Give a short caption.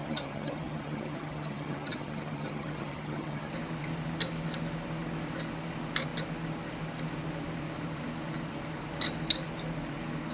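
Hand tap and tap wrench cutting a quarter-inch pipe thread into an engine crankcase, with scattered sharp metal clicks, about eight in all, as the wrench is turned and repositioned. A steady low hum runs underneath.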